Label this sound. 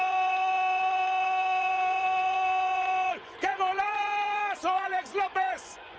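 commentator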